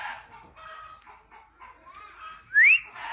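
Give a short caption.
Caged hill myna mimicking chicken sounds in a string of short separate calls.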